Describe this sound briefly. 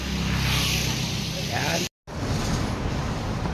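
Road traffic noise.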